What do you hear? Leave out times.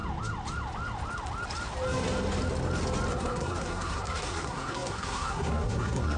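Ambulance siren sounding a fast yelp.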